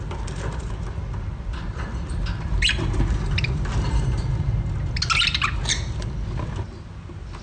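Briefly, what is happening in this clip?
Birds calling.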